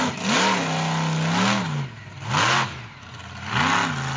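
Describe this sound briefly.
Monster truck engine revving hard, its pitch climbing and dropping again and again as the truck tears across dirt and grass.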